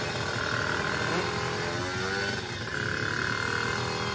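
Drag-race motorcycle engine held at high revs at the start line, its pitch wavering up and down as the throttle is worked before launch.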